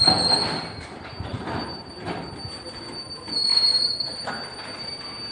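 Freight train of ballast-loaded hopper wagons rolling slowly past, its wheels squealing against the rails. The high, steady screech fades about half a second in and comes back briefly about three seconds in, over irregular clanks of wheels and couplings.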